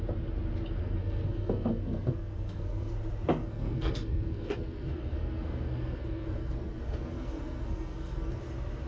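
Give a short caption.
A steady low mechanical drone from a vehicle engine running nearby, with scattered knocks and clunks as a person climbs out of the race car's seat.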